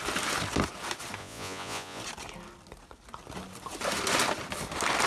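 Crumpled packing paper crinkling and rustling as it is pulled out and handled, denser near the end, with a sharp knock about half a second in.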